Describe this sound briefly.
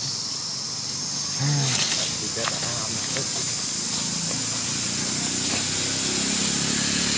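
Steady high-pitched buzzing of insects in dry woodland.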